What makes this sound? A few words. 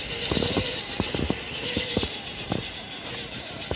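RC crawler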